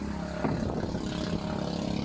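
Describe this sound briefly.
Outrigger boat's engine running steadily at idle.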